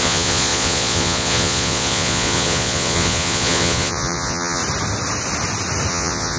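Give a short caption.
Waterfall rushing as a steady noise.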